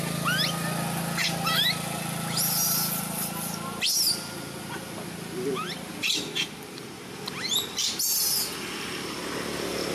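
A baby macaque giving short, high squeaks that rise sharply in pitch, several of them scattered through, with a few brief hissy bursts between.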